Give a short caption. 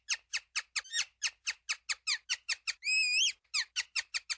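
Ground squirrel calling.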